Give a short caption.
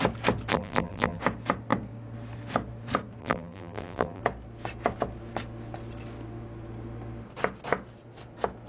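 Kitchen knife chopping on a cutting board.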